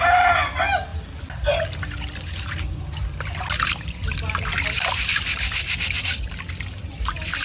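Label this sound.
rooster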